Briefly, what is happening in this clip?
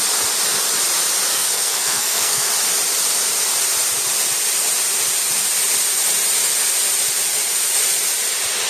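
Waterfall rushing steadily as water pours down a cliff half-frozen into huge icicles. The rush shifts slightly in tone a few times.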